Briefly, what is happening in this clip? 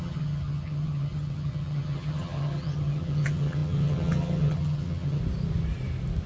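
Low, steady engine rumble with an uneven hum.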